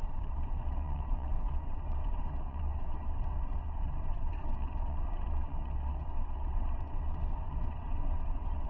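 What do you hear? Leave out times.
Steady wind rumble over a bike-mounted GoPro's microphone while cycling, mixed with road noise, with no breaks or changes.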